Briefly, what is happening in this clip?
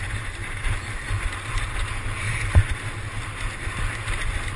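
Wind rumbling on the microphone of a camera on a mountain bike ridden fast over a dirt trail, with the bike knocking and rattling over bumps.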